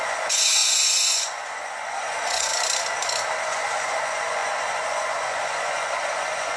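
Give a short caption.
Homemade tool grinder running: its electric motor and belt-driven grinding wheel give a steady whir with several steady tones.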